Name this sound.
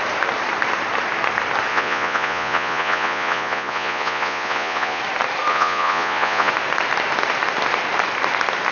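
applause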